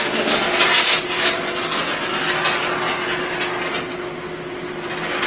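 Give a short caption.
A small hard ball batted by a cat across a dry shower tray.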